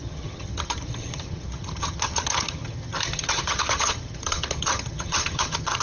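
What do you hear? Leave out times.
Plastic twisty puzzle being turned fast by hand.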